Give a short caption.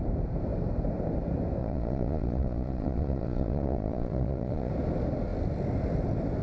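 Motorcycle riding at speed along a road.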